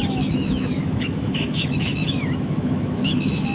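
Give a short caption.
Small birds chirping and twittering in quick clusters over a steady low hum.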